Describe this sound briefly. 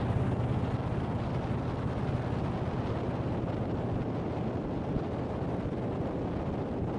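Motorboat engine droning steadily at constant speed, with wind buffeting the microphone.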